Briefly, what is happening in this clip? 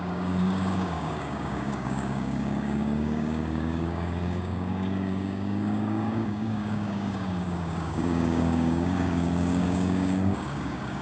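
Volkswagen Karmann Ghia's air-cooled flat-four engine revving up and down as the car is driven hard around a cone course, with short tyre squeals on the turns.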